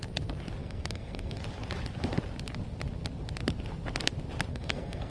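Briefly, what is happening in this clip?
Campfire crackling, with many irregular sharp pops.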